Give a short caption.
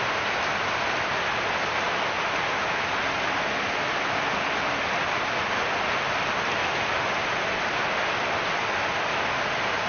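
Boroi (jujube) pickle sizzling steadily in hot oil in an iron kadai as oil is poured over it.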